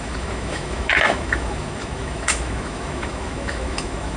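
Boiled peanut shells being cracked open by hand: a few faint clicks and crackles, the loudest a short crackle about a second in and a sharp click midway.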